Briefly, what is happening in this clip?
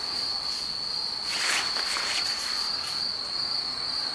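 Crickets trilling steadily in one unbroken high-pitched tone, with a few faint clicks or rustles now and then.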